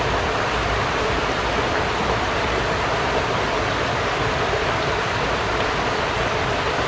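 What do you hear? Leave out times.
River water rushing over rocky shallows and rapids, the river running high after days of rain: a steady, even noise.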